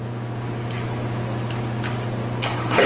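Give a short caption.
A drill spinning over the two-stroke 50cc engine of a Cobra CM50 mini dirt bike in four bursts.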